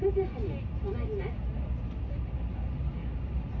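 Steady low rumble of a Keihan train running, heard from inside the carriage.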